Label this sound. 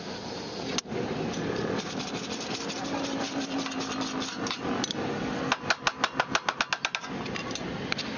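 metal knocking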